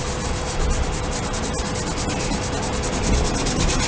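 Kneaded eraser rubbed quickly back and forth over charcoal-covered drawing paper, a faint dry scratchy rubbing as it lifts charcoal to draw light shapes out of the dark ground.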